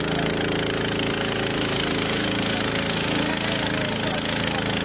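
Sonali 170F long-tail boat engine, a 208 cc single-cylinder four-stroke petrol engine rated at 7.5 hp, running steadily under load as it drives the boat through the water.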